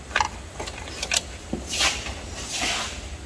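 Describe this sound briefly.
Scattered light clicks and clinks of hand tools at work in an engine bay, as a mechanic works on bolts with a T30 Torx bit.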